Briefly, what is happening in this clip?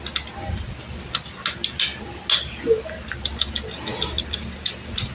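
Small screwdriver tightening a screw into a standoff on a circuit board, giving irregular small clicks and ticks as the tip works in the screw head.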